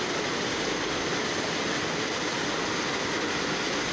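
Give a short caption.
Steady rush of floodwater, with cars driving slowly through the flooded street.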